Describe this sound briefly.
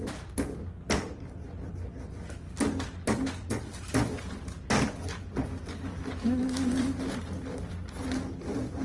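Rice paper being handled and pressed onto window glass with a rubber brayer: irregular light clicks, taps and rustles as the roller works over the paper.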